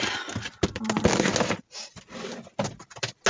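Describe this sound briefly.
Hands handling craft materials on a tabletop: rustling and crinkling with many light clicks and a few sharper knocks.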